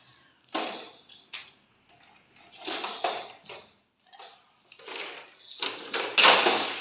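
Plastic toy cars and toys clattering and scraping on a tiled floor in several separate bursts as a baby handles them.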